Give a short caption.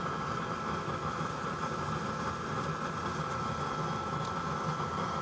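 A 12-volt high-speed blower running steadily, forcing air into a used-oil stove's nozzle burner: an even rushing noise with a thin, steady high whine.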